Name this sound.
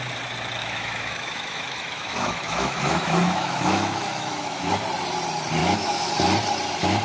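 truck horn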